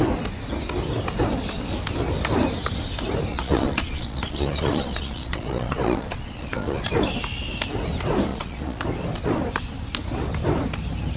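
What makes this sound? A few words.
fire torch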